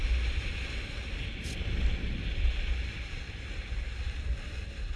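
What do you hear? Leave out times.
Wind rushing over the microphone of a skier's camera in continuous gusts while skiing down a groomed run.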